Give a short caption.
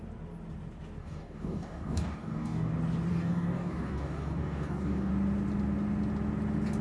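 Double-decker bus engine heard from the upper deck.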